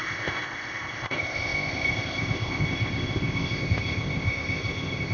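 A sharp click about a second in, then a steady mechanical hum with a regular low pulse and a few thin high-pitched whines held over it.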